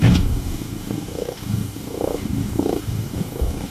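Grey tabby kitten purring faintly, a low rumbling purr close to the microphone.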